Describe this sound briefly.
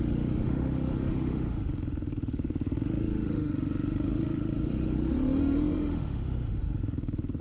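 Husqvarna 450 single-cylinder four-stroke motorcycle engine heard from on the bike as it is ridden over gravel, the revs rising and falling with the throttle.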